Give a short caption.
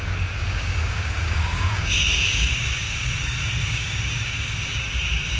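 Wind buffeting the camera microphone in flight under a tandem paramotor wing.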